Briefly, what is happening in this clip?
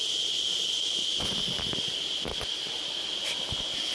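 Steady, high-pitched drone of insects, with scattered footsteps and scuffs on rock and dry leaves and a few sharper knocks.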